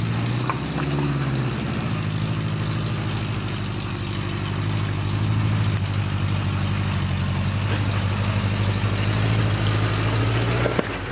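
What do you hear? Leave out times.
Rock crawler buggy's engine running under load as it crawls over rocks.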